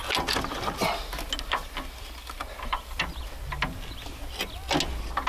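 Metal clicks and knocks from the bed-former attachment of a Yanmar TC14 walk-behind tractor as its depth setting is released and adjusted by hand, with a longer scraping clank about four and a half seconds in.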